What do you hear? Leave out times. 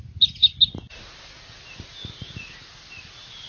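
A small songbird held in the hand beating its wings in short flurries.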